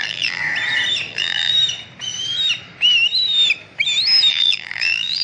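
Birds calling: crows cawing and a black kite giving a run of short, high whistled calls that rise and fall, about one every half second to a second, growing louder toward the end.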